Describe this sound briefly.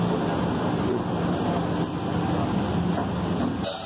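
Loud, steady machine-shop noise: a broad hiss over a low hum, briefly dipping a few times.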